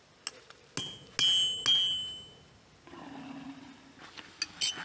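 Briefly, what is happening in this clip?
Hammer blows on a liquid-nitrogen-chilled copper pipe laid on a steel anvil.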